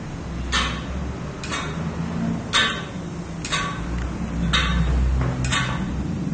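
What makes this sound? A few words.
tower clock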